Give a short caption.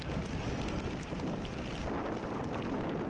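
Rain and wind on the camera microphone: a loud, steady noise with a few faint drop ticks.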